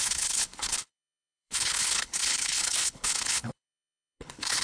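Hand sanding with a sanding block on a cured UV-curing resin and fiberglass patch, in quick back-and-forth strokes with a light touch, to fair the patch smooth. The sanding is broken twice by brief dead-silent gaps.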